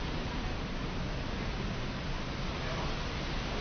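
Niagara's Horseshoe Falls, heard right at the foot of the plunge: a loud, steady roar of falling water, heaviest in a deep rumble.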